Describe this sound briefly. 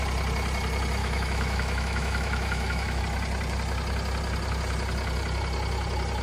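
Mercedes-Benz E350d BlueTec's 3.0-litre V6 turbodiesel idling steadily.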